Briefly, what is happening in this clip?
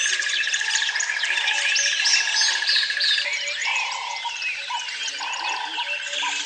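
A string of wild-bird sound beds that change several times.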